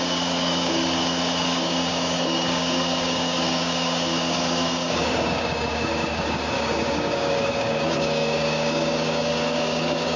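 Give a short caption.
Triumph Tiger 800 XC's three-cylinder engine running steadily at cruising speed, with wind and road noise over it and a thin high whine.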